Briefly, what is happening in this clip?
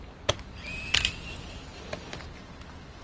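Small tools and screws clicking and tapping during laptop disassembly, scattered throughout, with four brief, slightly rising whirs of a small motor.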